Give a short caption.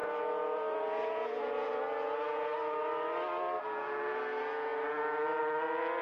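Two-stroke Grand Prix racing motorcycles at full throttle, several engines heard at once. Each engine's high whine climbs in pitch and drops back at every gear change.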